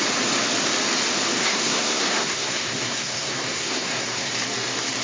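Tomahawk steaks and butter-topped smashed potatoes sizzling steadily on a hot flat-top griddle as the steaks are turned with tongs. The sizzle eases slightly from about halfway.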